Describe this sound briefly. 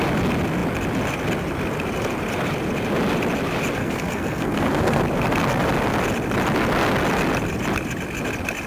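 Wind buffeting the microphone of a camera rig hanging from a kite line.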